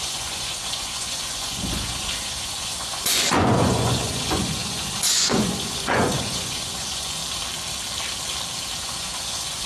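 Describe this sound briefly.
Air solenoid on a CNC plasma table's gantry drive actuating: three sharp clicks, each with a short rush of air, as the pneumatic tensioner that holds the drive gear against the rack engages or releases.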